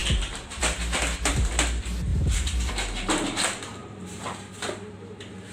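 A run of knocks, clicks and rustles from work materials and bags being handled. They come thickest in the first three seconds, over a low hum that fades out about three seconds in.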